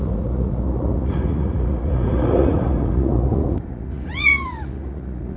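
A single cat meow, about half a second long and rising then falling in pitch, about four seconds in, over a low steady outdoor rumble.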